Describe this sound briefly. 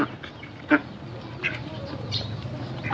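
Domestic ducks feeding together from a plastic tray.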